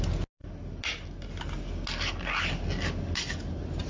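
Chewing for a moment, then after a cut a few sharp clicks about a second apart and a brief scraping rustle, from an opened metal food can being handled.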